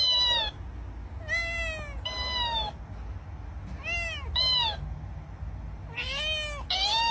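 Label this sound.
cat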